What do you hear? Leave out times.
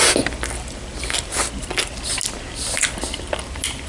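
A man chewing a bite of frosted cotton candy donut: soft, irregular mouth clicks and smacks.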